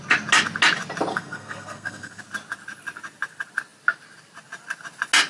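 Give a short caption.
Hand-held blade shaving wood from a cricket bat handle clamped in a vise.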